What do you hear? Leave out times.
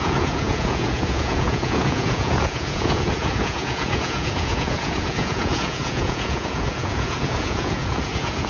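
WDG3A ALCo diesel locomotive's 16-cylinder engine running steadily under load as the train travels, over the clickety-clack of coach wheels on the rails, heard from a coach riding behind the locomotive.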